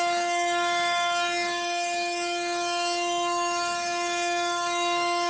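Locomotive horn sounding one long, steady, loud blast on a single note: a train's departure signal as it is flagged off.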